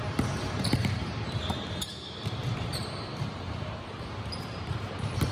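Basketball bouncing on an indoor court floor: a handful of sharp, irregular bounces over a steady low hum.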